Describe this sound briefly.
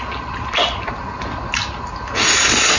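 Close-miked eating of spicy stir-fried instant noodles.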